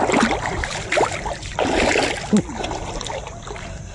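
Shallow muddy water sloshing and splashing as a person wades and gropes through it by hand, in a few uneven bursts that die down toward the end.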